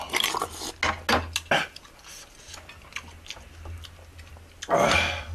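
Close-up eating sounds: slurping and chewing of spicy ramen, with a few sharp clicks of cutlery against the dishes in the first couple of seconds and a louder, breathy slurp near the end.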